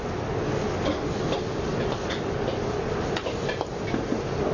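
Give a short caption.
Metal spatula scraping and clanking against a steel wok as noodles, tofu and bean sprouts are stir-fried, over a steady sizzle.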